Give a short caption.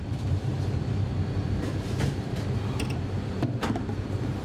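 Stainless steel kitchen pans clattering and knocking as they are handled and slid onto the racks of a combi oven, over a steady low hum of kitchen machinery.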